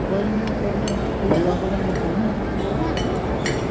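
Metal cutlery clinking against a ceramic plate a few times as meat is pulled apart, over a murmur of voices.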